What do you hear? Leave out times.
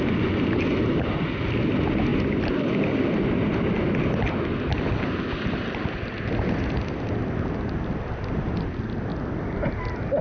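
Ocean surf breaking and washing around, with wind buffeting the microphone.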